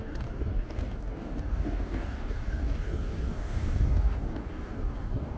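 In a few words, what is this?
wind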